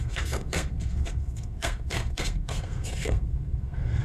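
A deck of tarot cards being shuffled by hand: a string of sharp, irregular card snaps that stops a little after three seconds in.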